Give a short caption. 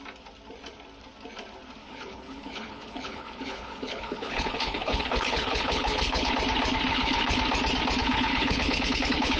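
Field Marshal single-cylinder stationary diesel engine coming up to speed after starting.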